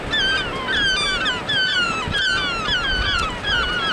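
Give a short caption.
A flock of birds calling.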